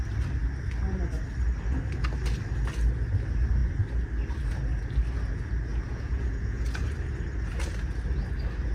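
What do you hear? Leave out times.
Outdoor ambience.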